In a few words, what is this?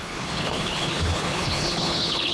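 bird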